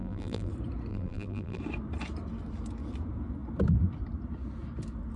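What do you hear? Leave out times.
Small handling clicks.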